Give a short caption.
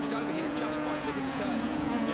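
Several Super 1600 rallycross cars, small front-wheel-drive hatchbacks with 1.6-litre engines, racing at full throttle. Several engine notes rise and fall together as they shift gear and brake for a corner, with scattered sharp clicks and cracks over the top.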